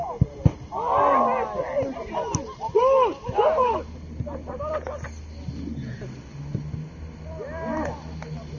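Players' calls and shouts across an open training pitch, short and overlapping, busiest in the first half. A few sharp thuds of a football being struck cut through about half a second in and again about two and a half seconds in.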